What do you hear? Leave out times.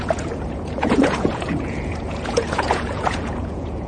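Shallow water splashing and sloshing in irregular bursts as a hooked Japanese sea bass thrashes at the surface and is lifted out with a lip grip.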